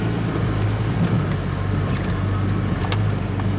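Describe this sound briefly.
Off-road vehicle engine running steadily under load, heard from inside the cab.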